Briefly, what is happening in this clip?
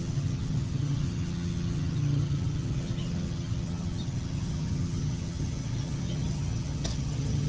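A motor running steadily with a low hum, under a faint hiss.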